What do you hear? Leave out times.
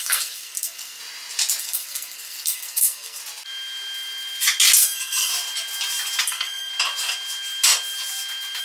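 Wooden parts of a knock-down shelving stand being handled and fitted together by hand: irregular sharp knocks and clacks of wood on wood.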